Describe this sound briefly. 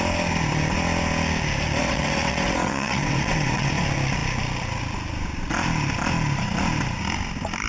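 Yamaha YZ426F's single-cylinder four-stroke engine under way on a dirt trail, its pitch rising and falling with the throttle.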